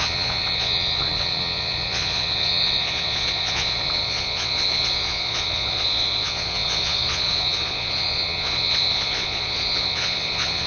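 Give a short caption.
Crickets and other night insects chirping in a steady, high-pitched chorus, with a faint low steady hum underneath.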